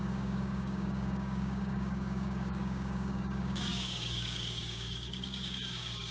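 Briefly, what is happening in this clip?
Antique tractor engine running steady, belt-driving the spinning blade of a Foley Belsaw M14 circular sawmill with a faint whine while the blade turns free between cuts.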